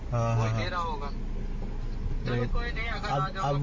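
Men's voices in a phone conversation inside a car cabin, with a short pause in the middle, over a steady low hum from the car.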